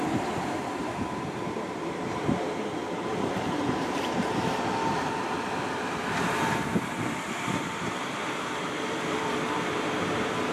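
NSB Class 73 electric multiple unit passing close by, a steady electrical whine with several fixed tones over the running noise of its wheels and bogies.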